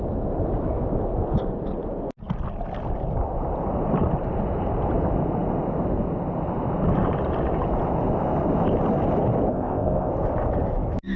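Ocean surf and water sloshing around a camera held at the waterline, with wind buffeting the microphone: a steady, muffled rush of noise. It breaks off twice into a split second of silence, about two seconds in and near the end.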